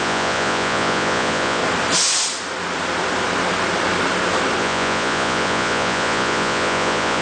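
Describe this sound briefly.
MARC EMD GP40WH-2 diesel locomotive standing at the platform with its engine running, a steady loud drone.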